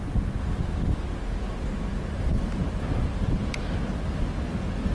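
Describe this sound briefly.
Railbus train of class 798 Schienenbus units running past on the track.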